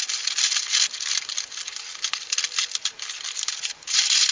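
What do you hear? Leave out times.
A plastic mailing envelope being torn open and its contents pulled out: a dry, crackly rustle of many small crinkles and tears of plastic and bubble wrap.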